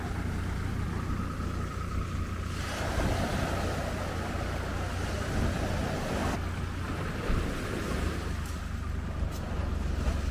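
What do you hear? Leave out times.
Surf washing onto a sandy beach, with wind buffeting the microphone and a faint steady hum.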